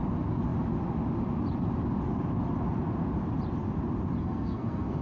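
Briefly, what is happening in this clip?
Steady low outdoor rumble.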